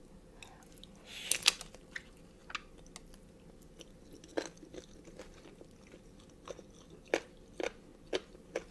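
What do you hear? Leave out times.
Close-miked chewing of crunchy pig ear cartilage: irregular crunches and mouth clicks, loud at times.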